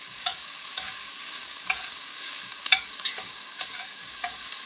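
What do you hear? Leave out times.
Onions and celery sautéing in butter in an enameled Dutch oven over medium-high heat: a steady sizzle, with a metal spoon scraping and clicking against the pot as they are stirred.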